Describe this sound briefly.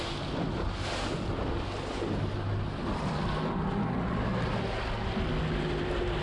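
A Sea Hunt BX 22 BR's outboard engine running steadily with a low hum as the boat trolls, while the wake rushes along the hull and wind buffets the microphone.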